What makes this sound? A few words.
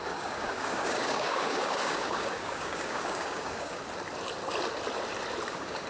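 sea waves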